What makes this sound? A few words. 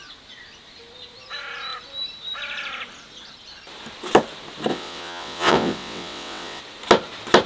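knocking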